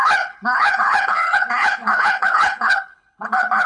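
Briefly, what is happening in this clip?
Short-reed goose call blown in a fast run of honks, each note breaking over from low to high. There are two brief pauses between the runs.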